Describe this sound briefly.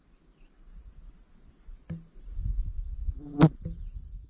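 Low rumbling noise of walking on a forest trail.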